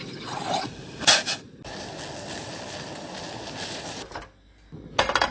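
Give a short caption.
A few sharp taps in a steel mixer-grinder jar.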